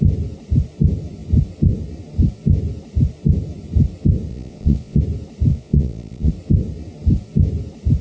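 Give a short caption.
Auscultated heart sounds from a man with mild aortic regurgitation.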